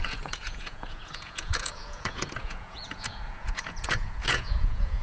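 Small metal hardware (T-bolts, nuts and washers) clicking and clinking as it is handled and fitted onto a kayak track mount: a scattered string of light metallic clicks, two sharper ones a little after four seconds. A low rumble runs underneath.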